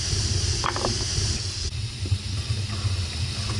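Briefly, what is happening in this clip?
Food cooking over heat: a steady hiss and sizzle with a low rumble beneath, and a few light clinks of a utensil.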